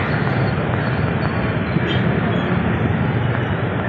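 Dense, slow-moving city traffic: many buses, trucks, cars and motorcycles running together as a steady low engine din.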